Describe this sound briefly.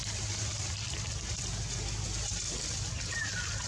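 Outdoor ambience.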